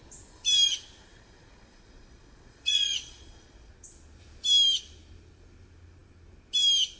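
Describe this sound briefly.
American robin calling.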